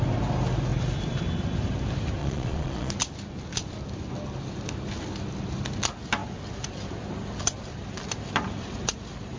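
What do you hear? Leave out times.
Knife cutting pieces of roasted goat meat on a stainless steel tray.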